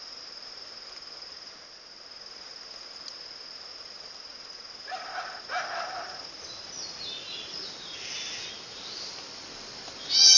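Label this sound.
rainforest ambience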